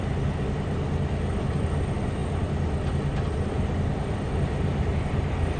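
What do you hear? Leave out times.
Steady drone inside the cab of a Mercedes Actros lorry cruising on a motorway: diesel engine hum mixed with road and tyre noise, heaviest in the low range and unchanging throughout.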